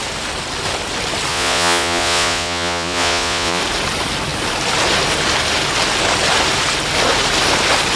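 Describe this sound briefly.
Sea surf sound, a steady rushing wash that fades in from quiet and slowly grows louder.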